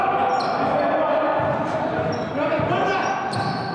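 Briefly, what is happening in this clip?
A basketball bouncing on a hardwood gym floor during a game, with players' voices calling out, all echoing in a large gym.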